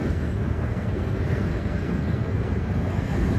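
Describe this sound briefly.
Freight train of loaded waste-container flatcars rolling past close by: a steady rumble and clatter of steel wheels on the rails.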